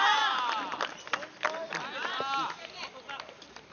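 A man's loud, drawn-out shout that fades over the first second, then a shorter call about two seconds in, with scattered light knocks between them.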